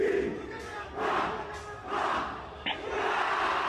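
A large group of Indonesian army soldiers shouting a yel-yel military chant together, heard faint, in several swelling shouts about a second apart. There is a short sharp click near the end.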